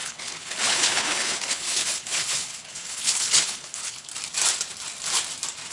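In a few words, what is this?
plastic bag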